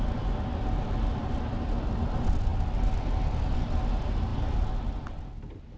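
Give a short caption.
Road noise heard inside a moving car: a heavy low rumble with a faint steady hum.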